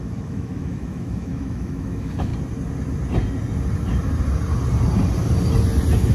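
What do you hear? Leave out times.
Izu Kyuko 2100-series Resort 21 electric train standing at the platform with a steady hum from its onboard equipment.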